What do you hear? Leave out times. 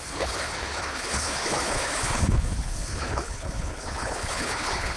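Sea water washing and lapping, with wind rumbling on the microphone.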